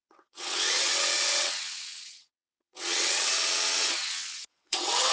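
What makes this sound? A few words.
drill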